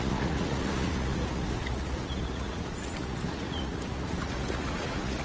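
Sea surf washing in and out among shoreline boulders, a steady, low wash of moving water. A few faint, short high chirps sound around the middle.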